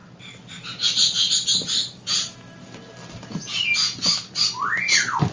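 African grey parrot chicks giving rapid, high-pitched begging calls in runs, starting about half a second in. Near the end one call rises and then falls in pitch.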